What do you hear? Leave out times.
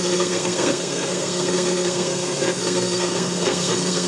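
3018 desktop CNC router milling aluminium.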